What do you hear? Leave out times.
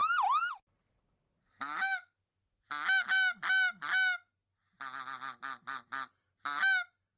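Police siren wailing, its pitch sliding slowly down and back up.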